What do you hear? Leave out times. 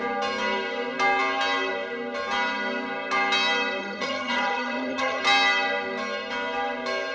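Several church bells ringing together in a steady peal.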